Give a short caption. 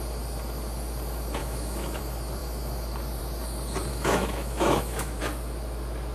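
A few sharp clicks and knocks over a steady low hum.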